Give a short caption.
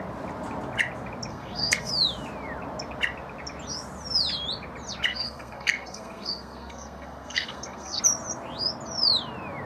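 Many small birds chirping.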